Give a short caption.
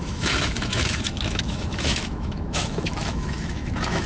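Steady low hum inside a parked car's cabin, with scattered clicks and rustles as food packaging is handled.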